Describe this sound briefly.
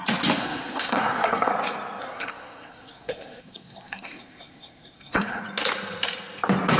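Hands working stiff electrical wire with pliers: scattered sharp clicks and taps, with two longer stretches of rustling and scraping as the wires are twisted together and pushed into a plastic junction box.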